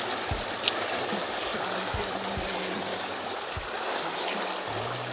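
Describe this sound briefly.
Steady rush of flowing river current, with a few soft low thumps.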